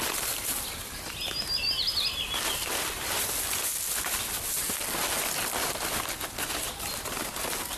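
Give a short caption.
A large sheet of birch bark crackling and rustling as it is rolled up by hand, with a steady run of small crackles and scrapes.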